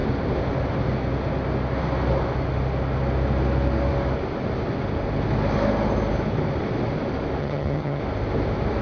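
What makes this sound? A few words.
truck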